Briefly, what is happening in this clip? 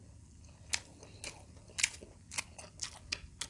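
Close-up mouth sounds of a man chewing fried chicken breast and rice: wet chewing with many small crunches and clicks, and a few louder crunches, over a faint steady low hum.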